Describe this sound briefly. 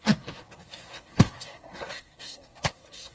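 Reams of copy paper and a cardboard box being handled and set down: a series of irregular thumps and knocks.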